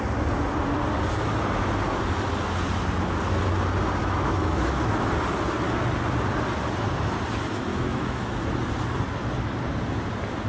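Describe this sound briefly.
City street traffic: cars and Tatra T3 trams running along a wet road, a steady traffic rumble with no single standout event.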